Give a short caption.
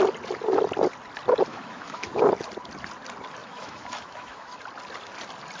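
Water gurgling and splashing against the hull of a small sailboat under way, in irregular loud bursts over a steady hiss.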